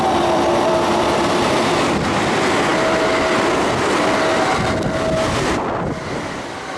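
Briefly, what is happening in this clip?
Electric train running close by: loud rolling noise of wheels on rail, with a steady electrical hum that comes and goes.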